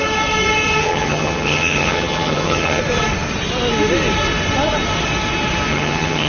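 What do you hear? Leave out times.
Vehicle horns honking in busy road traffic.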